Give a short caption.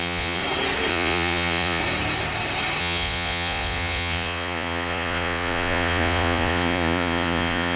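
Street traffic: a steady low engine rumble.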